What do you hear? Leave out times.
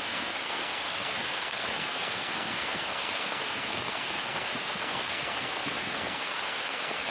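Heavy downpour hissing steadily.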